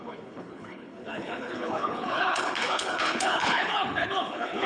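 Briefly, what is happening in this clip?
Indistinct voices shouting across a large hall.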